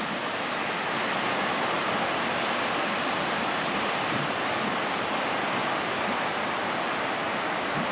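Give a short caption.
Ocean surf breaking on the shore: a steady, dense rushing hiss of waves and whitewater.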